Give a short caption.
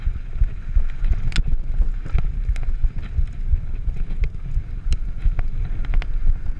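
Wind buffeting the action camera's microphone over the rumble and rattle of a Cannondale Claymore mountain bike riding fast down a dirt trail, with sharp knocks as it hits bumps.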